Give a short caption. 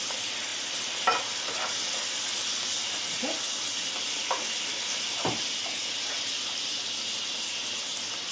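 Lobster tail, beef and onion sizzling in an oiled non-stick frying pan: a steady frying hiss.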